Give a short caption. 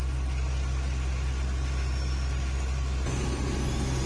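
Wirtgen W 200F cold milling machine's diesel engine running loud and steady with a deep hum.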